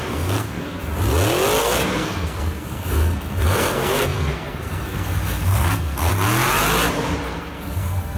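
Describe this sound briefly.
Grave Digger monster truck's supercharged V8 revving hard in repeated bursts, its engine note climbing and falling again several times.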